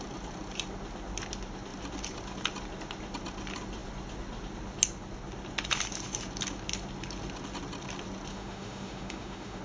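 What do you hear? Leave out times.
Plastic pieces of a Pyraminx (pyramid-shaped twisty puzzle) clicking as its layers and tips are turned by hand, in irregular clusters of quick clicks over a steady background hiss.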